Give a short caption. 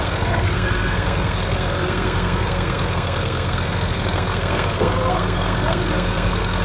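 Tow truck engine running steadily while its crane holds and lowers a car.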